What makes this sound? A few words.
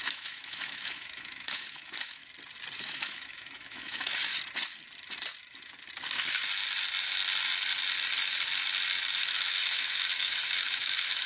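toy train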